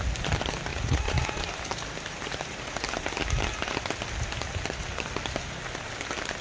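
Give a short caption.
Steady rain falling, an even hiss with many small drop hits throughout.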